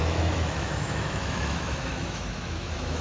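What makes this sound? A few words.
vehicle horn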